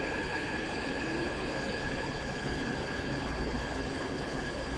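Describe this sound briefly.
Taipei Metro high-capacity steel-wheel train running into the platform and slowing to a stop: a steady high-pitched whine over rolling rumble, both fading gradually as the train slows.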